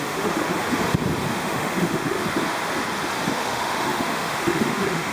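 Wind buffeting the microphone with a fluttering low rumble over a steady hiss of rain.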